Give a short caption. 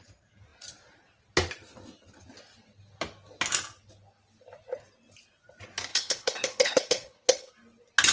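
Small electric mini chopper with a press-down top grinding a whole head of garlic, skins on. It runs in a quick string of short pulses.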